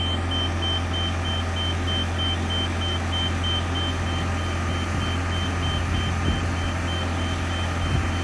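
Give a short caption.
Self-propelled modular transporter carrying a yacht, its power-pack engine running with a steady low drone while its travel warning beeper sounds a continuous run of rapid, high-pitched beeps as it moves.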